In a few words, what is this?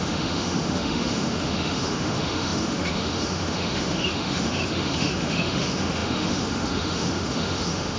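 insect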